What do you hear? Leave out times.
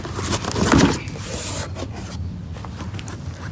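A cardboard shipping box being opened and unpacked: irregular sharp knocks and snaps among tearing and crinkling of packaging.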